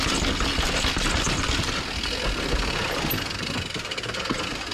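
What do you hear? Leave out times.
Mountain bike descending a rough dirt trail: steady wind and tyre noise with the frame and chain rattling and irregular knocks over bumps.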